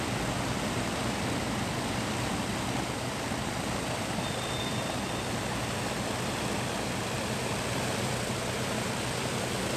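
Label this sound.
aircraft engines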